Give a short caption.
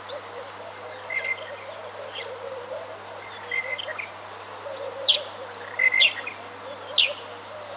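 Birds calling.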